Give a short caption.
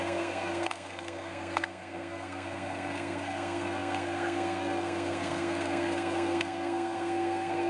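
AHWI Raptor 800 tracked forestry mulcher running hard, its engine and spinning rotor drum giving a steady loud hum, with wood splintering as the rotor chews into a tree trunk.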